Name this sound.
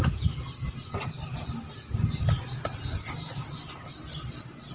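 drain valve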